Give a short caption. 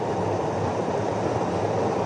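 Street luge's urethane wheels rolling over asphalt at around 80 to 90 km/h, a steady rolling noise mixed with rushing wind on the microphone.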